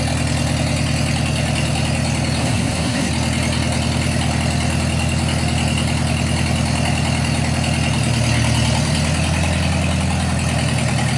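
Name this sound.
tractor engine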